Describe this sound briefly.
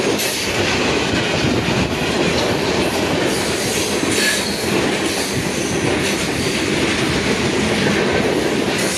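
Freight cars of a New York, Susquehanna & Western train (tank cars and hoppers) rolling past at speed: a steady rumble of steel wheels on rail, clicking over the rail joints.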